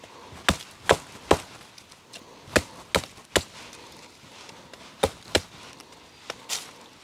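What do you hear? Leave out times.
Beavercraft AX1 short-handled hatchet splitting a thin stick on a log.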